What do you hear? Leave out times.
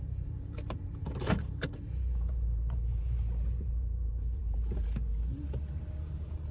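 2011 Chevrolet Traverse's 3.6-litre V6 heard from inside the cabin as the SUV pulls away and accelerates, its low hum stepping down in pitch several times as the automatic transmission upshifts normally. The motor runs without knocks or ticks. A few brief thumps come through.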